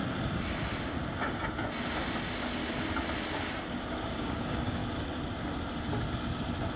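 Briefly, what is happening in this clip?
Heavy diesel excavators working: a steady low engine drone.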